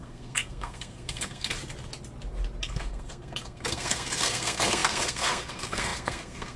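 Crinkling of a printed snack-packaging wrapper as it is handled and crumpled, densest in the middle. Scattered light clicks and a few low knocks of cardboard Pepero boxes being moved come before and after it.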